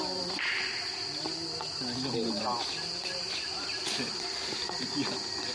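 Steady high-pitched drone of forest insects, a continuous buzzing band, with faint scattered clicks and a brief hiss about half a second in.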